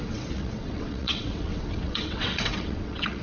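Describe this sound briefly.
A person chewing a mouthful of watermelon close to the microphone, with irregular wet, crisp clicks.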